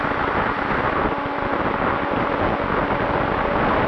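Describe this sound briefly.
HobbyZone SuperCub RC plane in flight, heard from its onboard camera: a loud, steady rush of wind over the microphone, with the Turnigy 3536 brushless motor and propeller giving a faint steady hum underneath.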